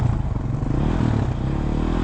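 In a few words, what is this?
dirt bike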